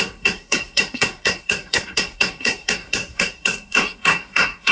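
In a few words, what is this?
hammer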